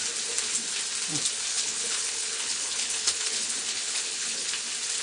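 Chopped green peppers and onion sizzling in hot oil in a sac pan: a steady hiss with scattered small crackles.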